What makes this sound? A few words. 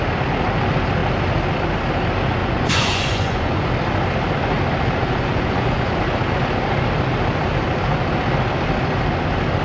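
truck engine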